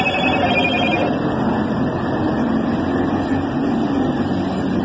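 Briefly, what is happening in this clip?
DF7G-C diesel locomotive's engine running with a steady drone as it rolls slowly past at close range.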